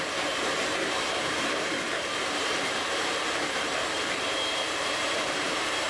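Electric hand mixer running steadily, its beaters whirring through butter, egg yolks and sugar as they are creamed into a smooth mixture.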